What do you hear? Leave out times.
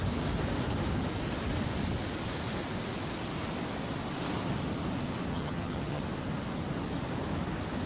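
Storm surf on the Black Sea: large waves breaking and washing over the shore and concrete breakwaters in a steady, dense rushing noise.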